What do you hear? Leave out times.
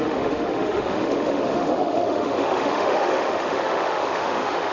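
Steam-hauled passenger train passing close by.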